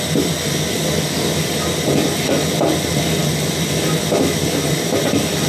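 Wooden spoon stirring thick, bubbling millet porridge in an aluminium pot, knocking and scraping against the pot's sides several times at uneven intervals, over a steady low hum.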